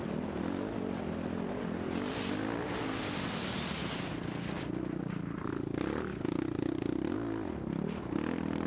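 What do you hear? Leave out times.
Dirt bike engine under constant throttle changes, its pitch climbing and dropping again and again, with frequent short knocks and clicks over it.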